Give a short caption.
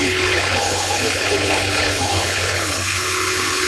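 Small electric motors of radio-controlled Huina toy excavators whining as the booms, arms and buckets move.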